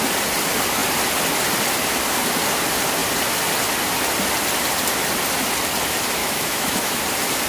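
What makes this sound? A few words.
rain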